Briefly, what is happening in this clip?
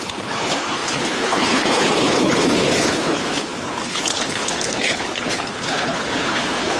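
Small waves washing onto a pebble beach, the surf swelling and easing, with footsteps crunching and clicking on loose stones.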